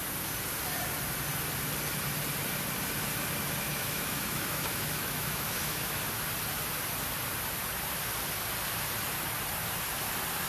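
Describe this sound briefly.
Steady outdoor background noise.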